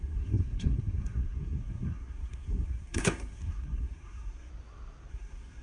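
Low rumbling handling noise and small knocks as bare hands work a raw fish close to the microphone, with one sharp crack about two and a half seconds in.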